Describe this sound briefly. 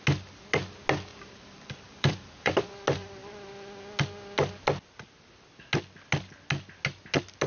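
Machete chopping a short wooden stick against a log, cutting off small chunks.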